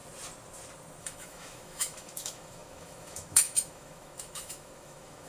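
A metal spoon knocking and scraping against a wok as peanut butter is scraped off it into the sauce: a string of short, sharp clinks, the loudest about three and a half seconds in.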